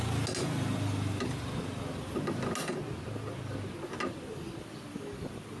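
Metal hand tool clicking and knocking against the scooter's body and the spark plug socket area as it is worked in to remove the spark plug: a few sharp clicks spaced a second or so apart, the loudest about three seconds in. A low steady hum fades out in the first second or so.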